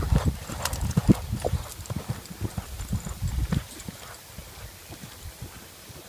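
A horse's hoofbeats on soft arena dirt at a canter: a run of dull thuds, fading as the horse moves away and dying out about three and a half seconds in.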